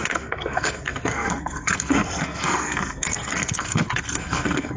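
Scattered light clicks and knocks at irregular intervals over a quiet background.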